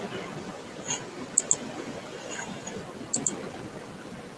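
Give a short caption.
Computer mouse clicking in quick pairs.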